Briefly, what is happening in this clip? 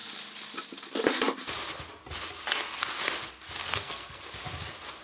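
Black plastic bag crinkling and rustling in irregular bursts as it is pulled off a wooden panel.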